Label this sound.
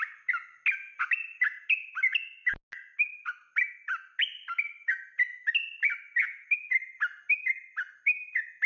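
bulbul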